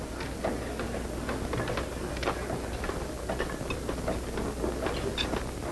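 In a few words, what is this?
dishes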